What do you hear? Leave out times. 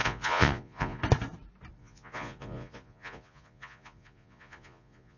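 Handling noise from a PC case's perforated metal side panel and its fan wiring.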